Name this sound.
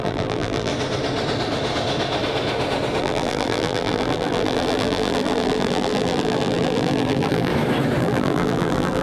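steam locomotive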